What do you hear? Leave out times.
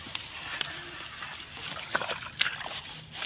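Footsteps wading through a wet rice paddy: irregular swishes and squelches as feet push through mud and rice stalks.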